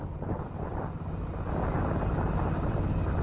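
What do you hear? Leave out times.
Yamaha Virago XV1100's air-cooled V-twin running on the move, with wind buffeting the microphone.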